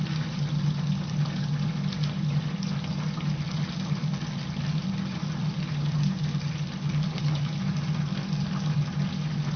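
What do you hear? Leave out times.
Battered chicken pieces deep-frying in a commercial fryer, the oil bubbling and crackling without a break, over a steady low machine hum.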